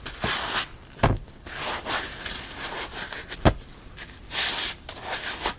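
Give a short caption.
Wet sponge squeezed by hand, squelching in irregular bursts, with a few sharp clicks among them.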